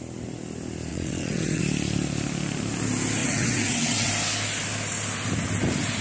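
A truck passing close by on a wet road: its engine hum and the hiss of tyres on wet asphalt build up, are loudest about three and a half seconds in, then fade as it moves away.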